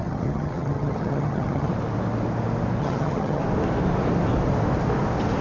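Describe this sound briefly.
Outboard motor of a flats boat running at speed, together with the rush of its hull and spray on the water. It grows gradually louder as the boat approaches.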